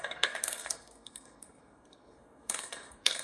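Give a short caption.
Glass marbles clicking as they are dropped one by one into the holes of a wooden congkak board and knock against the marbles already there: a player sowing marbles round the board.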